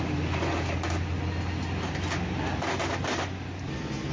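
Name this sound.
gears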